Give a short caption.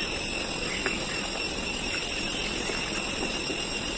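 Steady, high-pitched drone of insects, several unbroken tones at once, with a few faint soft clicks of people eating fried dumplings.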